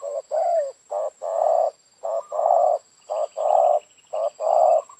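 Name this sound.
spotted dove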